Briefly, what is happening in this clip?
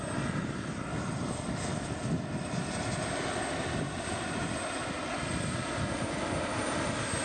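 Pahl Taurus two-stage gas turbine and five-blade main rotor of a scale RC Mi-24 helicopter in flight, a steady high turbine whine over the rotor noise.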